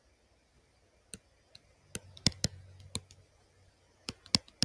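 A stylus clicking and tapping on a pen tablet while numbers are handwritten: about nine separate sharp clicks, most of them between about one and a half and three seconds in and a quick run of three near the end.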